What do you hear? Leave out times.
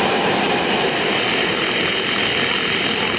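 Gas-turbine engine and rotor of a jet-powered radio-controlled model helicopter in flight: a steady jet whine and rush, its pitch sliding up and down as it passes.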